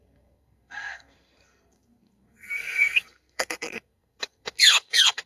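Rose-ringed parakeet calling: a short call about a second in, a longer call in the middle, then a quick run of short sharp notes and two loud falling screeches near the end.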